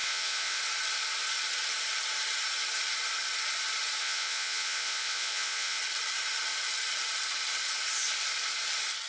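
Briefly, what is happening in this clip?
Homemade aluminium-can alcohol stove burning under a steamer pot, a steady hiss with a sizzle.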